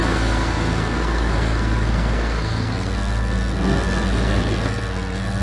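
RC Piper Cub model's engine and propeller running steadily, heard from a camera mounted on the plane, with wind rushing over the microphone.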